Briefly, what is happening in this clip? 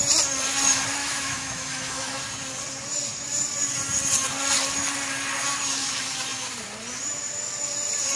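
Atomik Barbwire 17-inch brushless RC boat running fast on the water: a high-pitched electric motor whine that dips and climbs again and again as the throttle changes and the boat turns.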